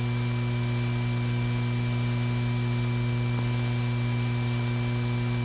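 Steady low electrical hum with a row of fainter, higher steady tones stacked above it: the mains hum on an old film's soundtrack.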